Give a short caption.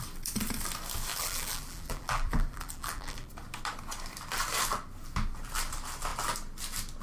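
Upper Deck hockey card packs being torn open by hand, the wrapper ripped and crinkled, with cards handled in between.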